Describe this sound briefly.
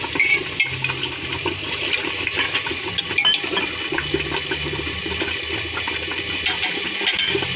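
Pea and masala gravy simmering and bubbling in an aluminium pressure cooker, a steady watery sizzle.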